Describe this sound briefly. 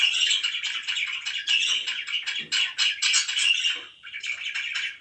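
Pet budgerigars chirping and chattering, a dense stream of rapid warbling chirps.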